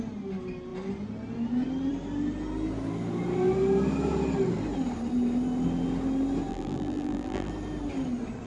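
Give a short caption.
ADL Enviro 200 bus pulling away under power, heard inside the saloon, with the loud whine of its Voith automatic gearbox.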